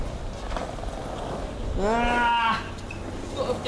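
A man's drawn-out groan of pain, one vocal cry rising in pitch at its start, about two seconds in, from a skateboarder hurt on his bruised heel.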